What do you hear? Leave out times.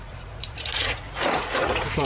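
Metal choker hooks and chains clinking and jangling in irregular knocks as a load of logs is hooked up to be pulled out by the logging cable.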